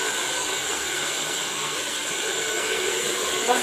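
Handheld hair dryer blowing steadily on a client's hair, an even rush of air with a faint steady tone. A voice begins near the end.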